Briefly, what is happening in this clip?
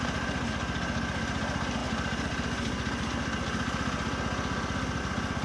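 Small engine of a 7¼-inch gauge miniature locomotive built to look like a BR Class 03 diesel shunter, running steadily as the loco travels along the track, with a constant high whine over the engine note.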